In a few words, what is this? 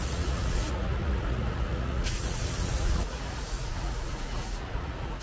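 air tool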